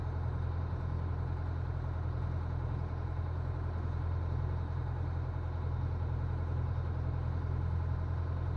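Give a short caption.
Towboat's engine running steadily under way with a boat in tow, a loud, even, deep drone.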